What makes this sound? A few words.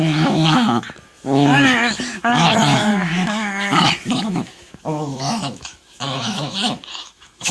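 dog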